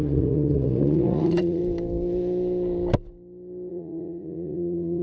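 An off-road race vehicle's engine running at high, steady revs as it comes down a dirt road. About three seconds in there is a sharp click, the rough noise drops away, and a steady hum goes on, swelling and then fading.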